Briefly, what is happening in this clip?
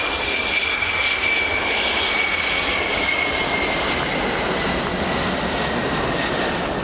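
Boeing F-15QA's twin General Electric F110 turbofan engines running throttled back as the jet lands and rolls out: a steady jet roar with a high whine that slowly falls in pitch.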